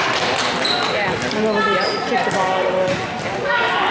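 Gym din of overlapping voices from players and spectators, with a few sharp knocks of volleyballs bouncing on the hard court floor.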